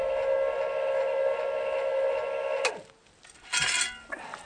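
Lippert electric tongue jack's motor running as it raises the trailer tongue: a steady high whine that holds for about three seconds, then stops sharply. About a second later comes a brief metallic clank as a steel jack stand is moved.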